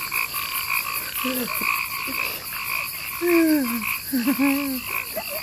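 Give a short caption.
Night chorus of frogs croaking in steady, even pulses.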